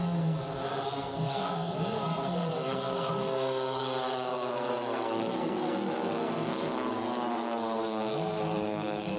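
Propeller engines of several radio-controlled scale model warbirds, three of them Douglas Skyraider A-1s, flying together in formation. It is a steady drone of more than one engine whose pitch slowly wavers and shifts as the planes pass.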